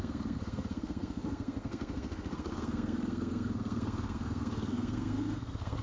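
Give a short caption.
Kawasaki KLX dirt bike's single-cylinder four-stroke engine running while being ridden over a rough dirt trail. The engine pitch rises and falls as the throttle is worked.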